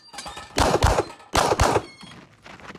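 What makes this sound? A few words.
pistol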